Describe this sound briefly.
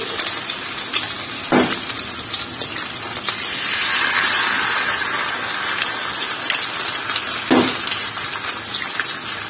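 Eggs frying in a hot pan with sliced sausage and green pepper.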